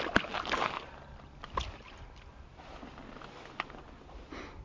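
Water sloshing and splashing in a hole in lake ice as a perch is let back down into it, then a few sharp clicks.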